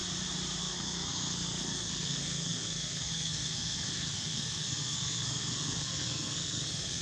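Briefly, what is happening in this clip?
Steady, loud, high-pitched drone of insects.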